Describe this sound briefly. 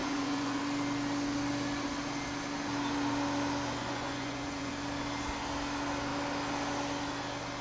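Vacuum cleaner running steadily.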